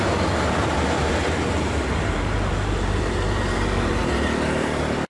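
Diesel engine of a Mitsubishi Fuso dump truck running steadily under load as it climbs a hill, with a low engine hum over the noise of slow uphill traffic. The sound cuts off suddenly near the end.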